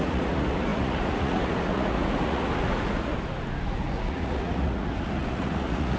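Small sea waves washing steadily onto the beach, with wind buffeting the microphone.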